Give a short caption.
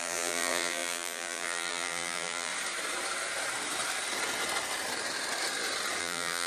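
Sharp metal clicks as tin track sections are fitted together.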